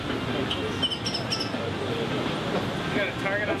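Indistinct chatter of several people talking at once over a steady background noise.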